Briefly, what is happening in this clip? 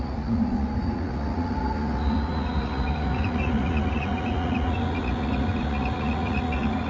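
Belt-driven supply fan motor of a Trane IntelliPack rooftop unit running on its VFD, with a steady hum and its V-belts squealing a little.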